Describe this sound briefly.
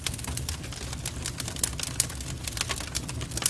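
Wood fire burning in a fireplace, crackling with many small irregular pops and snaps over a low steady rumble.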